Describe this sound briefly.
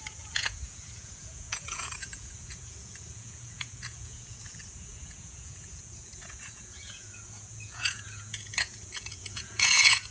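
Old rusty scissor car jack being handled and set down.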